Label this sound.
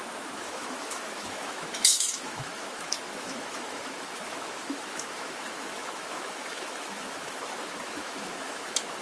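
river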